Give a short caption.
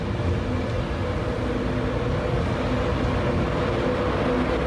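An InterCity 225 train of Mk4 coaches rolling out along the platform.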